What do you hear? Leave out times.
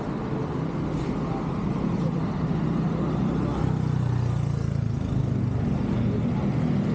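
Steady road-traffic noise of a city street, with cars passing on the road.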